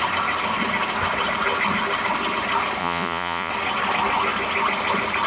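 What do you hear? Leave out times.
Metal lathe running, its scroll chuck spinning a rectangular part while a boring bar cuts inside the bore: a steady cutting hiss over the lathe's drive hum, with scattered faint ticks.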